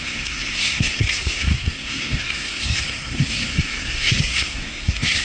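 Footsteps crunching through dry fallen leaves, with irregular soft thumps and short rustling scuffs over a steady hiss.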